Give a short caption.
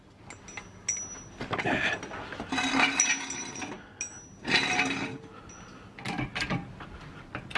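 Irregular metal clinks, knocks and scraping as a steel axle stand is shuffled into place under a jacked-up car, with a brief metallic ring now and then.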